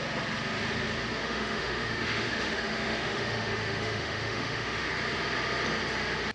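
Nissan forklift running under load as its hydraulic mast lifts a heavy grain auger, a steady mechanical drone that starts abruptly and cuts off about six seconds in.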